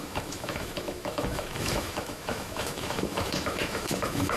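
Spoon stirring melted chocolate chips in a bowl: faint, irregular clicks and scrapes.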